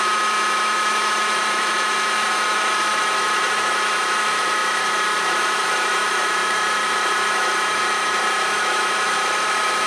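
End mill on a vertical milling machine cutting into an aluminium casting: a loud, steady whine with many overtones. It cuts off suddenly near the end.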